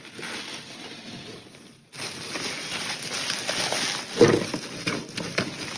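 Hands rustling and crinkling plastic bubble wrap among styrofoam packing peanuts in a cardboard box, with a louder burst of handling noise about four and a half seconds in.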